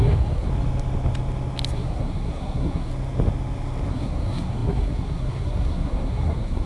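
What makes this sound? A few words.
excavator engine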